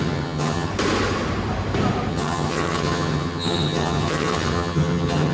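Squash rally: the ball cracking off rackets and the court walls, about ten sharp hits at irregular intervals of roughly half a second to a second, each ringing briefly in the enclosed court.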